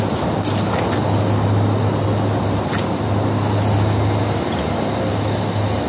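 Urban alley ambience: a steady low hum under an even background noise, with a few faint clicks.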